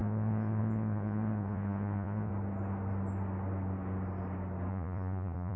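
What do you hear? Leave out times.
Propeller aircraft flying overhead.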